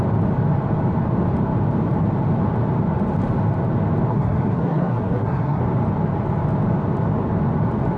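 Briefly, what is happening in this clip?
Steady road and engine noise inside a car's cabin as it cruises along a dual carriageway: a constant low tyre rumble with no change in pace.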